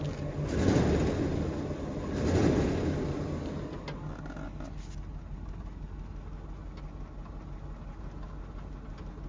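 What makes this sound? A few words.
car engine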